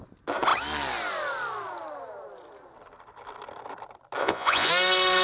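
Electric motor and propeller of a Phantom FX61 flying wing, given a short burst of throttle about half a second in and then winding down, its whine falling in pitch over about two seconds. About four seconds in it spins up fast again and holds a steady whine as power is set for the launch.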